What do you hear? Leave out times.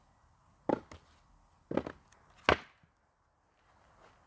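Splitting axe chopping firewood logs on a wooden chopping block.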